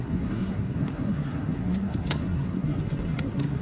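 Plastic parts of a Transformers Optimus Prime action figure being handled during its transformation: a couple of small clicks, one a little past halfway and one near the end, over a steady low room hum.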